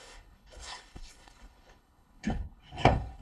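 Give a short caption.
Metal being handled at a drill press.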